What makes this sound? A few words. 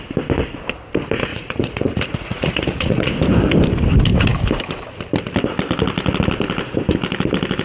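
paintball marker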